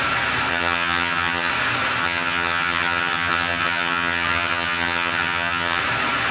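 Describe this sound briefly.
Tormach 15L slant-bed CNC lathe running steadily, a constant mechanical hum and hiss with a faint high tone held throughout.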